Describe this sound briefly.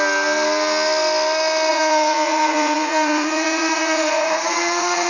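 DeWalt 2-1/4 hp plunge-base router with a flush-trim bit running at speed and cutting a circular notch in a 3/4-inch tongue-and-groove ceiling board.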